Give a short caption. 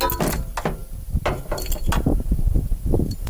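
Irregular metallic clicks and knocks of a wrench and cut-down socket being worked on the welder's exhaust oxygen sensor, with low handling thuds. The sensor is seized and won't come out.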